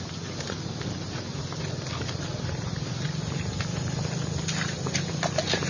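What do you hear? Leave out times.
Cattle walking on a paved road.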